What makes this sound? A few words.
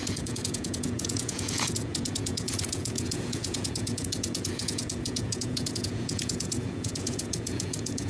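paint dabbing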